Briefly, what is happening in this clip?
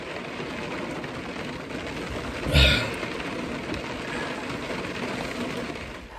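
Steady rain falling on a pickup truck's roof, heard from inside the cab.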